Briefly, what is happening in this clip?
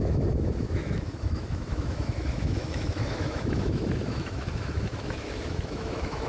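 Wind noise on the microphone over the running noise of a moving vehicle.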